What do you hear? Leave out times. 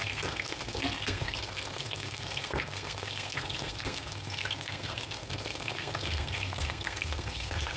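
Breaded fish fingers frying in hot oil in a stainless steel pan: a steady crackling sizzle, with a few sharp clicks of the spatula against the pan as they are turned.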